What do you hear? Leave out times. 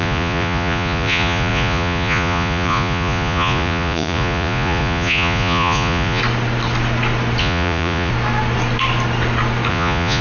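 Metal fork clicking against a glass bowl as it picks up vegetable salad, with quiet chewing; about a dozen short, sharp clicks at irregular intervals over a steady low hum.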